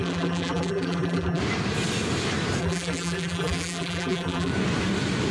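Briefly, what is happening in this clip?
Union Pacific mixed freight train's cars rolling steadily past close by, wheels clattering over the rail joints in a continuous clickety-clack.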